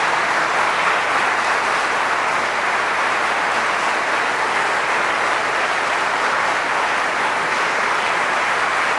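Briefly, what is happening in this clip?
Concert audience applauding steadily at the close of a recital, a dense, even clapping that holds at one level throughout.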